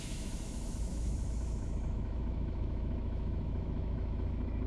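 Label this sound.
bus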